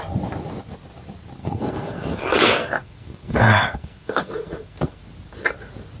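Two breathy puffs of noise about a second apart, the second with a low thump under it, followed by a few light clicks from small things being handled on a desk.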